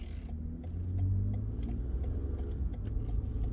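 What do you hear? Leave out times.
A car's engine idles, heard from inside the cabin while the car sits stopped.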